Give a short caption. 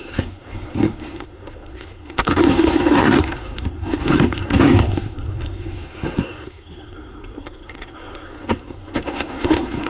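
A knife blade slitting packing tape on a cardboard box, with tape tearing and cardboard scraping and rustling in irregular bursts.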